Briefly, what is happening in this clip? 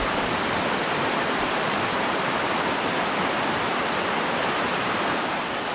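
Small mountain stream rushing over rocks and little cascades.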